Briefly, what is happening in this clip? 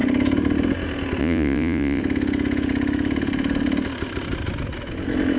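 Vehicle engine running under way.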